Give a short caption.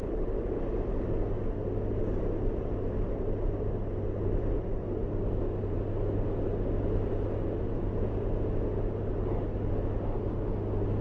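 Honda Gold Wing's flat-six engine running steadily at cruising speed, its low hum mixed with constant wind and road noise from riding.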